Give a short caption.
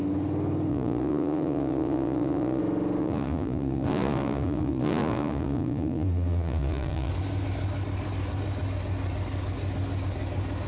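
Rebuilt Ford 302 small-block V8 running on an engine test stand: idling.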